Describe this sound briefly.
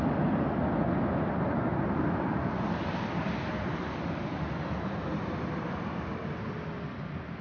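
Boeing 787-8 airliner's GEnx jet engines rumbling on the landing rollout.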